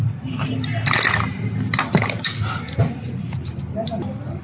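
Hand-tool work on a CV axle: a short rasping scrape about a second in and a few sharp metallic clicks, over a steady low hum.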